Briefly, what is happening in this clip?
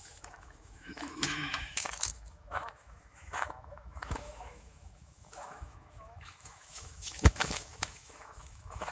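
Scattered rustling and knocking from gear being handled.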